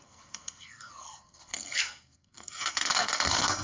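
Kapton tape being pulled off its roll and stretched tight around a stack of LiFePO4 cells, a rasping rip. Short pulls in the first two seconds, then one long, loud pull in the last second and a half.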